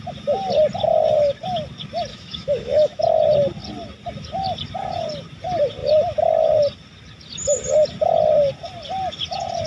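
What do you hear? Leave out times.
Spotted doves (tekukur) cooing.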